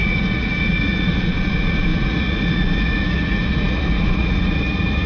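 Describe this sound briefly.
Eurocopter Bo 105 helicopter heard from inside the cabin: its turbine engines and turning rotor make a steady hum, with whining tones that slowly climb in pitch.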